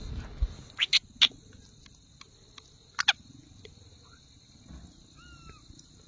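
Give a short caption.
Sharp taps in quick clusters of two to four, a male black francolin pecking at the rock it stands on, over steady high-pitched insect chirring.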